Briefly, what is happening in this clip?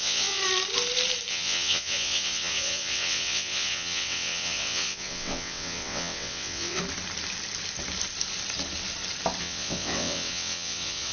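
Chopped onions frying in hot oil in a pan, a steady sizzle, with a metal spatula scraping and tapping the pan as they are stirred.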